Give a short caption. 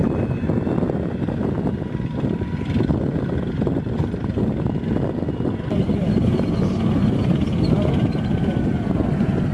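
M1 Abrams tank driving over desert ground: a steady rumble of the gas-turbine engine and tracks.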